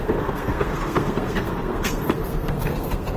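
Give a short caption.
15-inch gauge steam locomotive River Mite running steadily along the line, its wheels clattering over the rails in an even rhythm.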